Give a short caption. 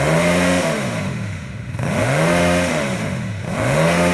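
Custom home-built L-twin engine of a mini Ducati-style motorcycle, breathing through a twin-tip exhaust.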